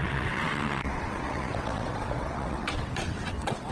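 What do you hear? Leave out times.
Skateboard wheels rolling on concrete.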